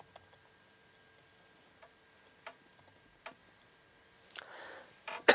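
A woman clears her throat with a breathy rasp and then coughs hard once, near the end. Before that there are only a few faint clicks.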